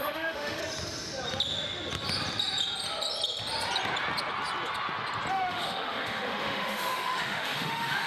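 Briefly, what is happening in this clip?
Live basketball game sound in a gym: a ball bouncing on the hardwood amid indistinct shouting voices, echoing in the large hall.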